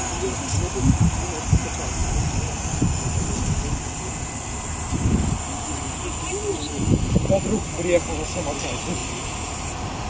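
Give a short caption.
Outdoor ambience.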